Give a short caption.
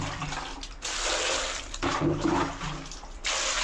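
Water pouring and splashing into a plastic bowl, in several spells with short pauses between them.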